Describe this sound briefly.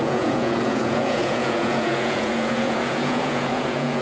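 Dirt-track sport modified race cars' V8 engines running continuously and loud as the field circles the oval, the pitch swelling and easing as cars pass.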